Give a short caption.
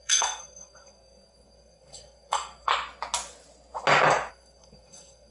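Wooden spoon knocking and scraping inside a ceramic cup as wasabi ponzu sauce is scraped out.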